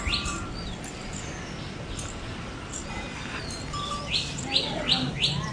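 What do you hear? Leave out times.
A bird calling.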